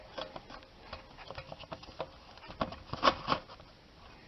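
Small scattered clicks and taps of lug nuts being threaded onto the wheel studs by hand, metal against the wheel. The loudest pair of clicks comes a little over three seconds in.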